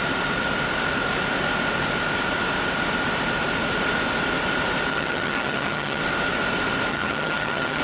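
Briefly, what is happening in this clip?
A machine running steadily: a dense, even hiss with a constant high-pitched whine held above it, no change in pitch or level.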